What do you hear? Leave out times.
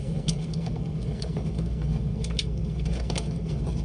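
Light clicks and small rattles at irregular intervals from handwork on car wiring, over a steady low hum.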